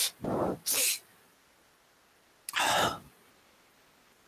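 A man's breathy non-speech vocal sounds: a few short breaths in the first second, then a louder, sharp breath-like burst about three seconds in.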